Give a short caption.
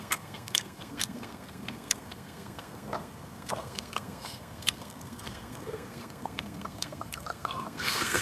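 Close-miked chewing and wet mouth sounds of bibimbap with egg and seasoned vegetables being eaten, with frequent sharp clicks of a wooden spoon against the cast-iron cauldron lid and of the mouth.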